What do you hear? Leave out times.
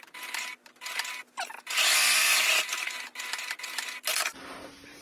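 Janome HD9 straight-stitch sewing machine making a few single stitches back and forth through canvas, heard as a short row of separate needle strokes.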